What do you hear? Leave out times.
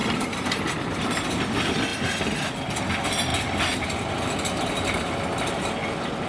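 An articulated tram rolls past at close range.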